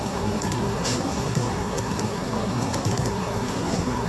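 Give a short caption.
Brass spinning top spinning on a concave glass base: faint, irregular light clicks and ticks over a low steady hum.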